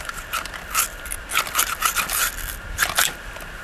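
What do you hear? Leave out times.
Small metallic clicks and scrapes of pliers working a deeply swallowed hook out of a catfish's mouth.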